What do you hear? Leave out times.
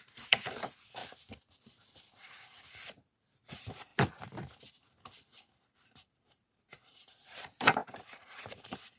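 Sheets of illustrated scrapbook background paper being handled and leafed through, together with a clear plastic sleeve crinkling, in irregular bursts of rustling with short pauses.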